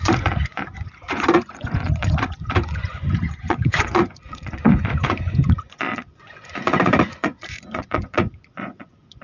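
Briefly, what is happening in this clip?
Spinning reel being cranked and the rod handled while fighting a fish on the line: irregular clicks and knocks over a low rumble.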